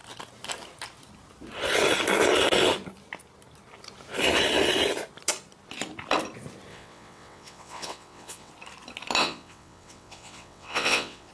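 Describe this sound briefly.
Close-miked sounds of whole prawns being pulled apart, peeled and eaten: many small sharp cracks and snaps of shell, wet squelching and chewing.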